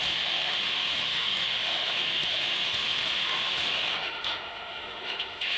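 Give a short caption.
Large steam-driven circular saw blade of an 1880s Gaar Scott sawmill ripping lengthwise through a big ash log, a loud steady high hiss of the cut.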